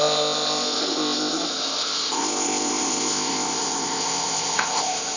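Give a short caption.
DIY CNC router milling an aluminium plate with an adaptive toolpath: a steady machine whine breaks off and starts again as the cutter moves back and forth, over a vacuum cleaner's noise.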